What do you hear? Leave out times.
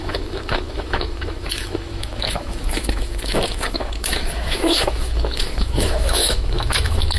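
Close-miked biting and chewing as meat is eaten off a glazed fried pork rib, with dense, sharp mouth clicks throughout.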